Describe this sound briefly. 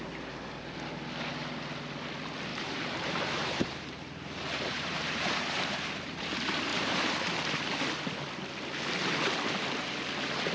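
A sailboat's inboard engine runs steadily while motoring through a calm.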